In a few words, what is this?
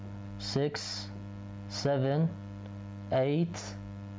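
mains hum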